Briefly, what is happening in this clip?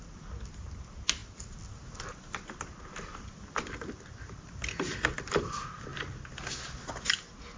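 Small plastic clicks and rustles of wiring-harness plug connectors and wires being handled and pushed together.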